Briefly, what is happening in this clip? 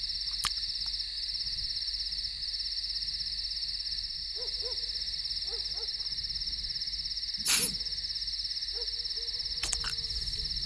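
Night ambience: insects chirring steadily at a high pitch over a low hum.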